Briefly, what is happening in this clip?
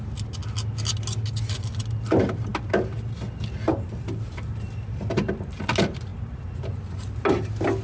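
Hand tools clicking and clinking on the valve gear of a stopped Detroit Diesel 6-71 as it is barred over and the exhaust-valve lash is checked. The sharp metal clicks come at irregular intervals over a steady low hum.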